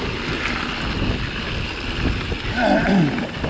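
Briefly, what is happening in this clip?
Wind buffeting the microphone of a helmet-mounted action camera, mixed with the rumble of mountain bike tyres on a rough gravel trail during a fast downhill ride.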